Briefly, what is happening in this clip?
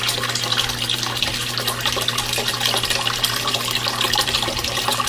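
Water running steadily over the ribbed matting of a cleanup sluice, a continuous rushing splash.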